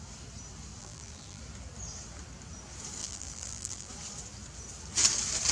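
Dry leaves and twigs rustling and crackling loudly for about a second and a half near the end, over a quiet outdoor background with faint, broken high chirps.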